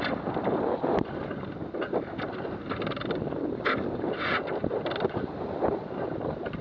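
Strong wind buffeting the microphone on a small sailboat driving through ocean swell in a 20–25 knot wind, with water rushing along the hull. A sharp knock comes about a second in, and a few more knocks come near the end.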